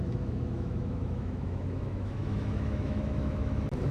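Self-propelled forage harvester running while chopping standing corn for silage, heard from inside its cab as a steady low rumble.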